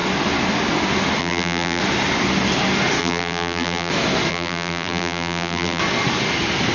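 Steady rushing air and low hum of the cabin air-conditioning and ventilation inside a parked Boeing 777-300ER.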